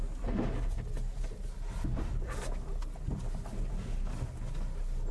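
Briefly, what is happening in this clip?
A steady low rumble runs throughout, with several short rustles and knocks from movement close to the microphone.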